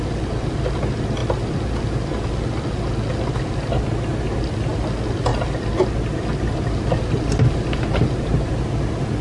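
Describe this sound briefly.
Small clicks and taps of hands handling parts inside an opened Mac mini (Mid 2011) aluminium case, over a low steady hum. Faint ticks come and go.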